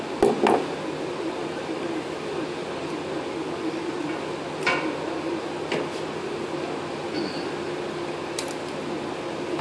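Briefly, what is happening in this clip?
Scattered clicks and knocks of the air hose reel's fittings being handled over a steady machine hum.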